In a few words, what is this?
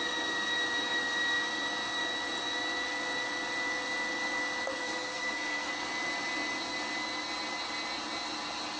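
meat grinder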